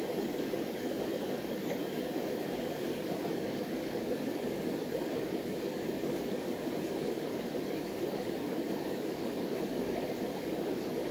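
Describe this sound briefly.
Steady bubbling and air noise from air-driven aquarium sponge filters, unbroken throughout.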